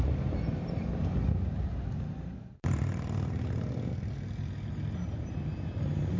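BMW M3 sedan's twin-turbo straight-six running as it drives past close by, fading away. After an abrupt cut near the middle, a BMW X5 M SUV's twin-turbo V8 runs at low speed as it rolls out toward the camera, a steady low rumble.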